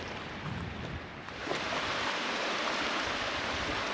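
Steady rush of a shallow river running over rocks in a riffle. It becomes louder about one and a half seconds in.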